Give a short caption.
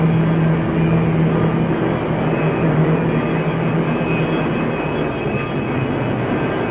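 Steel-mill noise on an old film soundtrack.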